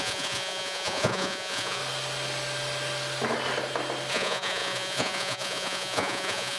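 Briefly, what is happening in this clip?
Steady drone of a motor-driven machine, like a vacuum or extractor running, with a low hum and a steady whine, and a few light knocks scattered through.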